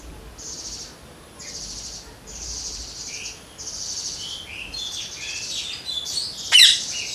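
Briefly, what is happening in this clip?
Parakeet calling.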